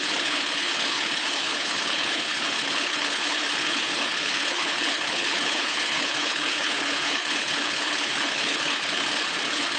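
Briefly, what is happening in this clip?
1999 Kawasaki ZX-9R's inline-four engine idling steadily.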